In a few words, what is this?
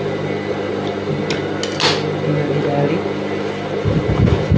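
scissors and fabric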